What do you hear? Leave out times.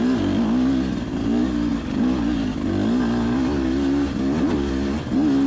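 Beta 250 two-stroke enduro motorcycle engine being ridden, its revs rising and falling again and again as the throttle is worked.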